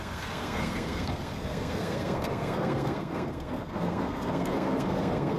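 Heavy rain and hailstones hitting a car's roof and windows, heard from inside the cabin: a dense steady hiss with a few sharp clicks of single stones striking.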